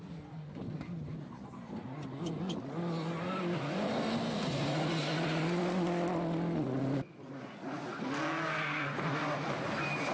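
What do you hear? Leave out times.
Rally cars' engines revving hard, the engine note climbing and dropping again and again as the cars accelerate and change gear through corners, with some tyre skidding. Several short clips of different cars follow one another, each cutting in abruptly.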